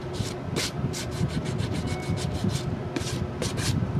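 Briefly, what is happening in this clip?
Small sanding block rubbing over painted chipboard in runs of quick back-and-forth scratchy strokes, with short pauses between runs, sanding back dried antiquing cream to let the paint beneath show through.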